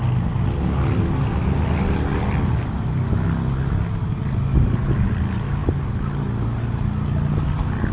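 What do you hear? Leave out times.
Minivan engine running as the van pulls up and stops, under a heavy low rumble of wind on the microphone.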